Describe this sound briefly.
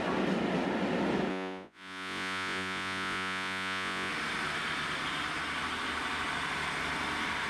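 Long freight train of covered steel-coil wagons rolling past at speed: a steady, loud rumble of wheels on rail.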